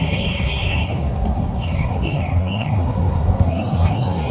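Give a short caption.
Songbirds singing: several phrases of quick, high chirps, over a steady low background rumble.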